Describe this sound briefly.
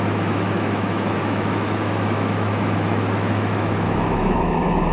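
Embraer A-29 Super Tucano's Pratt & Whitney PT6A turboprop running steadily in flight, a constant engine hum under rushing noise.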